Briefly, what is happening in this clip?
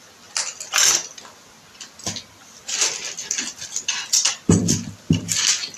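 Small irregular metallic clicks, taps and scrapes of hands and a small tool working on an opened Oukitel WP6 phone's metal mid-frame and parts.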